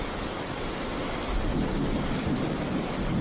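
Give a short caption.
Heavy rain falling in a steady hiss.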